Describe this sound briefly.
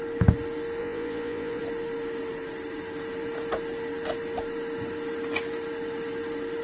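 A small electric motor or fan hums steadily on one tone, with a handful of light clicks and taps.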